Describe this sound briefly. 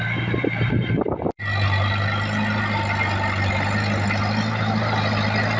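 Small Komatsu crawler bulldozer's diesel engine running steadily under load as the dozer pushes soil.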